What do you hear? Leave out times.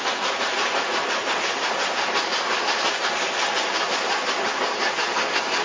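Steam train climbing a grade, heard from an open passenger car: the steady rumble and clatter of wheels on rails, with the 2-8-0 steam locomotive working ahead.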